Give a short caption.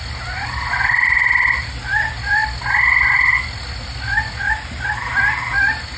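A chorus of tree frogs calling, incredibly loud.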